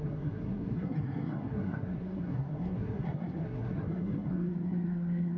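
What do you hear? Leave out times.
Steady engine and airflow noise inside the cabin of a jet airliner descending on its landing approach.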